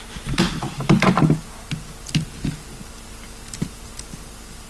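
Laptop keyboard keys tapped in scattered, irregular strokes, with a few louder, duller knocks in the first second and a half.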